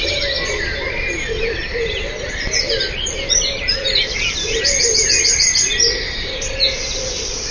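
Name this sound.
bird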